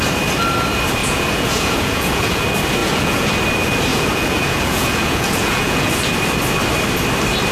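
N700A Shinkansen train approaching a station platform at low speed: a steady rumble, with a thin constant high tone running over it.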